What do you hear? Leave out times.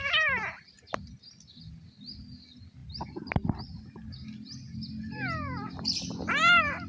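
Small kitten meowing while a monkey holds it down: about four high cries that rise and fall in pitch. Between them come a few sharp knocks.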